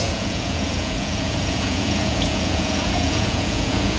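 Steady low rushing noise of a gas wok burner running under a steel wok, with a short clink of the steel ladle against the wok right at the start.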